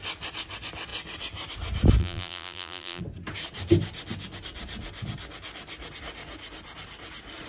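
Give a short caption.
Hand sanding a wooden trim strip with sandpaper on a small block.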